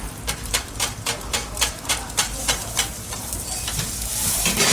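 Metal bench scrapers clacking against a flat-top steel griddle in quick, even taps, about four a second, while an egg omelette is rolled. Near the end there is a louder scrape with a burst of sizzling over the steady hiss of the hot griddle.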